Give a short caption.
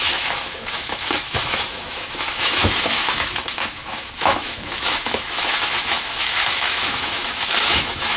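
Plastic bubble wrap crinkling and rustling as it is cut open with a small blade and pulled apart by hand, with a few sharp clicks.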